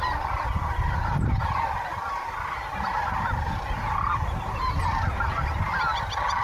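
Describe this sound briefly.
A large flock of geese calling continuously in a dense chorus of overlapping honks.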